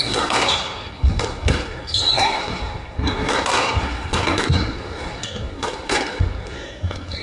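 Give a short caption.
Squash rally.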